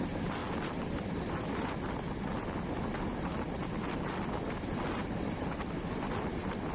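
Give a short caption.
Running noise of a departing passenger train heard at a carriage window: wheels on rails and rushing air.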